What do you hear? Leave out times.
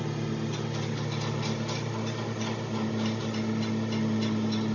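Engine idling steadily.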